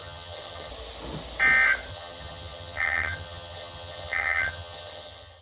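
Emergency Alert System end-of-message code played through a weather radio's speaker: three short buzzy data bursts about a second and a third apart, the first the loudest, over steady receiver hiss and hum. The sound cuts off abruptly shortly before the end.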